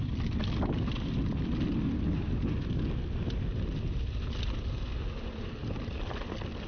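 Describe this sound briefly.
Wind buffeting the camera microphone on a fast mountain bike descent, with the tyres crunching over dry, rocky dirt and the bike rattling over bumps.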